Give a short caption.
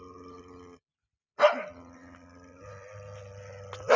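A dog growling steadily, broken by loud barks in four short bursts: an aggressive growl-and-bark warning with teeth bared.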